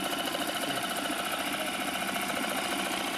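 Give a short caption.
Small 6 hp four-stroke outboard motor running steadily, its leg churning the water in a test barrel.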